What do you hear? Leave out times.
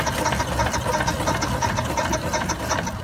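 Steam engine of a coal-fired, steam-converted BF Avery tractor running with a fast, even chuffing beat and hiss of escaping steam.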